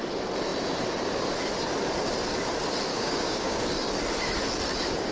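Steady rushing of a fast, shallow river flowing over stones and riffles.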